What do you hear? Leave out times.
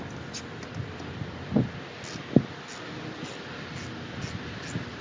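A few dull knocks and thumps with light scuffing and rustling as hands work along the stock windshield visor of a Kenworth W900L.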